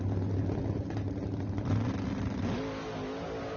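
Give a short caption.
Drag racing car's engine at full throttle as the car launches down the strip, very loud.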